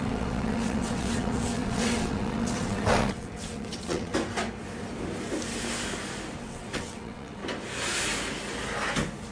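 A steady machine hum cuts off about three and a half seconds in. Then come metal clanks, knocks and scraping swishes as a baking tray of bread dough is slid into a stainless-steel rack cabinet and a wire rack is handled.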